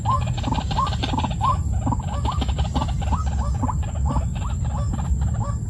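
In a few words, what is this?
waterhen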